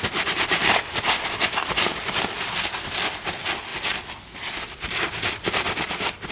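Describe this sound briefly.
Paper shop towel rubbed and crinkled briskly against a rusty metal roller-bearing cage, wiping off rust and penetrating oil.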